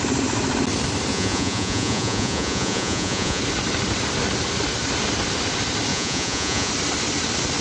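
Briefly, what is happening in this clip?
Engine-driven corn sheller running steadily, its small engine and threshing drum working as corn cobs are fed into the hopper and shelled.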